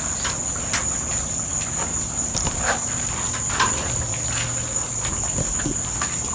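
Night insects, crickets, trilling steadily at a high pitch, with a few faint scattered clicks.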